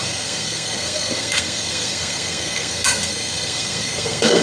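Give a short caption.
Greens sizzling steadily in a stainless steel frying pan while a metal spatula scrapes and clicks against the pan in a few sharp knocks.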